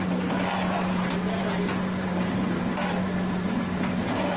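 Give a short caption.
Long metal ladle stirring gravy in a large aluminium cooking pot, giving a few sharp knocks against the pot at irregular intervals, over a steady low hum.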